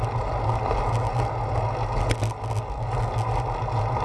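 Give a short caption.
Steady wind rush and road rumble picked up by a handlebar-mounted GoPro Hero 4 on a moving bicycle, with scattered short knocks as the bike goes over bumps in the path.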